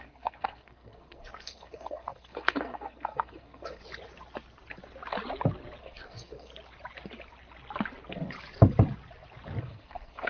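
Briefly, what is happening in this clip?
Canoe paddling: wooden paddle blades dipping and pulling through calm water, with irregular splashes and gurgles at each stroke.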